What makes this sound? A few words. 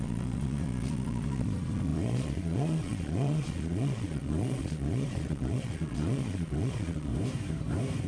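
motorcycle engine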